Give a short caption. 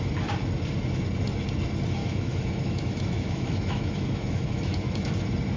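Steady low background room noise with scattered faint clicks.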